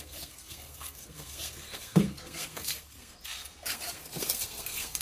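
Hands working bundles of cardboard firework tubes and pressing paper over their ends, making scattered soft taps and rustles, with one loud thump about two seconds in.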